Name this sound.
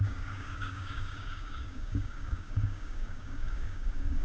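snowboard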